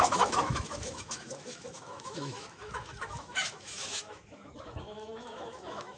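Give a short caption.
A flock of desi chickens clucking.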